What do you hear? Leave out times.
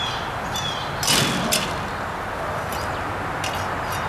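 A hand rake scraping and knocking against the ground in scattered strokes.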